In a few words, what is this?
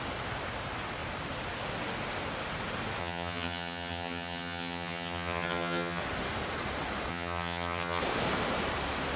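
wind and water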